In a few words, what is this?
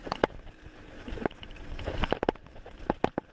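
dirt bike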